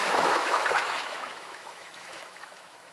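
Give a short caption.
Small sea waves washing in over rocks and pebbles on a stony shore.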